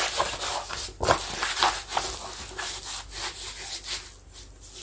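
Rustling and rubbing of a diamond-painting canvas and its plastic cover film being rolled by hand, with small scattered clicks, growing quieter toward the end.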